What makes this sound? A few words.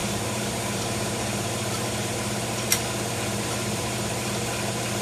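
hum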